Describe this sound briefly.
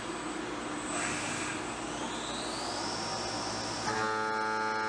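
CNC milling machine's spindle spinning up.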